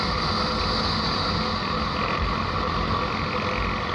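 Motorcycle running steadily along a road, its engine mixed with a steady rush of wind and road noise.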